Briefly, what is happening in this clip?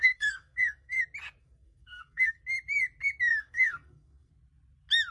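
Cockatiel whistling.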